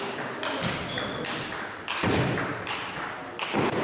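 Table tennis ball clicking back and forth in a rally: sharp pings of celluloid-type ball on paddle and table, about three or four a second, over a murmur of spectators.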